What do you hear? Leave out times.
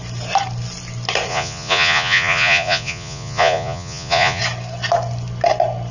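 A spatula scraping condensed milk out of a container into a pot of milk, with irregular clicks and taps of the spatula against the container. A faint steady low hum runs underneath.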